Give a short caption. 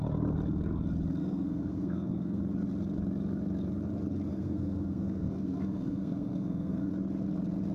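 Motorcycle engine running on the road, with wind rush.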